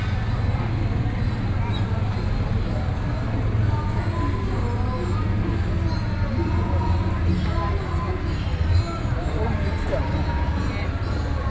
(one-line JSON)
{"title": "Peace Memorial Park, Taiwan - Memorial Day rally", "date": "2014-02-28 15:37:00", "description": "228 rally to commemorate the anniversary event .Sunny afternoon\nPlease turn up the volume a little\nBinaural recordings, Sony PCM D100 + Soundman OKM II", "latitude": "25.04", "longitude": "121.51", "timezone": "Asia/Taipei"}